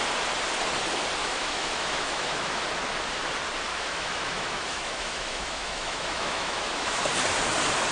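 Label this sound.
rushing noise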